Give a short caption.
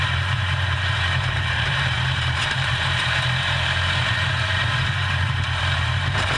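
Quarter midget race car's small single-cylinder engine running steadily during a race, heard up close from on board the car.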